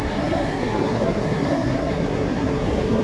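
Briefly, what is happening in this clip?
Ocean surf breaking and washing up the beach in a steady, even rush, with wind buffeting the microphone.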